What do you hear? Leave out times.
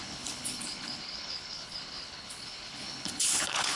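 Paper rustling and crinkling in a handful of short bursts as a sheet is handled, with a sharp tap or two among them. Faint insect chirring runs steadily underneath.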